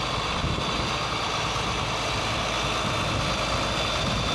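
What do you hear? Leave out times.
John Deere 4450's six-cylinder turbo diesel engine idling steadily.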